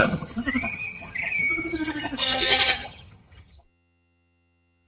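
Several bleating animal calls, short and wavering in pitch, with a couple of brief gliding squeaks between them. The sound cuts to complete silence about three seconds in.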